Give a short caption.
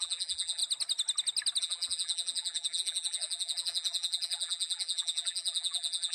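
A songbird singing a fast, unbroken run of identical high notes.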